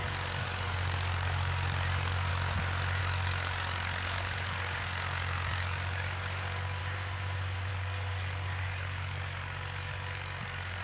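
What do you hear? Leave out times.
Ghazi tractor's diesel engine running steadily under load while pulling a plough through the soil.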